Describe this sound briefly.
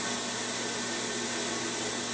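Abrasive blast cabinet in use: a steady hiss of air and abrasive from the blast gun as it strips rust and old paint off a pressed-steel toy truck part.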